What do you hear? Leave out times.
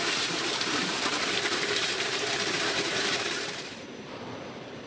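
Food-factory processing machinery giving a loud, steady rushing noise.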